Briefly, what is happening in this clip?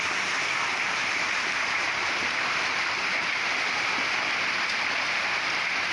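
Heavy rain mixed with hail coming down hard in a storm: a steady, even rush that does not let up.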